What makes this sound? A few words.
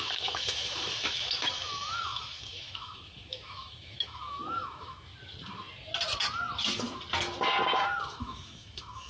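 sizzling pan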